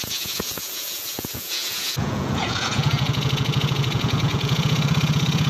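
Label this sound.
scooter engine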